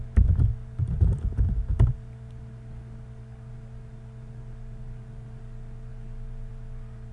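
Keystrokes on a computer keyboard for about two and a half seconds, then the typing stops and a steady low electrical hum is left.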